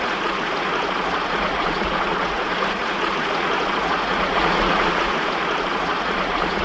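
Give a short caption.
Small creek running in a shallow riffle over rock ledges.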